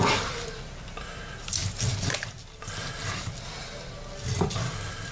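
Kitchen knife slicing through a cooked chicken breast, its blade tapping a plastic cutting board a few times with sharp knocks.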